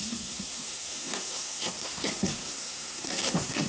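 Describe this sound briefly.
A kitchen knife cutting into a raw pumpkin: irregular cutting and scraping strokes with knocks, over a steady faint hiss.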